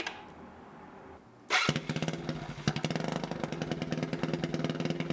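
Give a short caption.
Two clicks.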